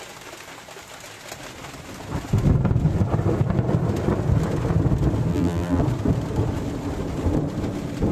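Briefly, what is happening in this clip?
Heavy rain hissing steadily.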